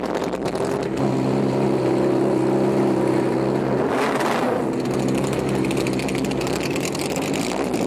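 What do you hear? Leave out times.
Drag-racing sport motorcycle engines revving hard as the bikes launch and accelerate down the strip.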